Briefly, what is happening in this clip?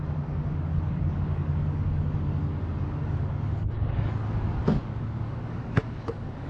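Steady low rumble of wind on a GoPro's microphone.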